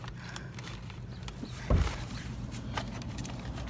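Steady low hum inside a car, with one dull thump a little under two seconds in.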